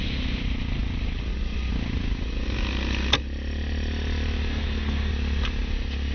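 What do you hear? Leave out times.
ATV engine running steadily as the four-wheeler rides along a rough dirt trail, with a heavy low rumble.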